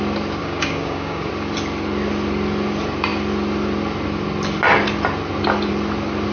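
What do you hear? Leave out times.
Eating sounds: a metal spoon clinking now and then against a glass bowl of soaked gari, and fingers picking at dried fish, heard as scattered sharp clicks and taps.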